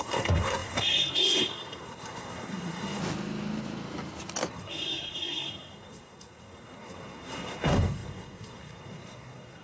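Toyota Innova's car door clicking open, then slammed shut with a heavy thump about eight seconds in, while the engine idles. Two short beeps sound in between.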